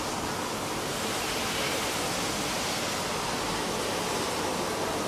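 Gas burners under a wire-mesh grill giving a steady, even hiss.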